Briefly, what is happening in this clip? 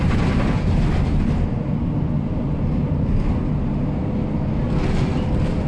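MAN Lion's City city bus under way, heard from inside the passenger cabin: a steady engine and drivetrain rumble with occasional rattles.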